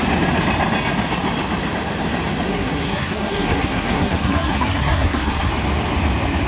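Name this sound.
freight train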